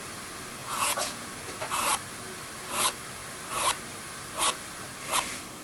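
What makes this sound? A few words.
paintbrush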